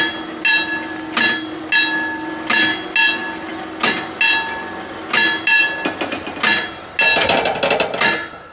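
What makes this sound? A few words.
crossing bell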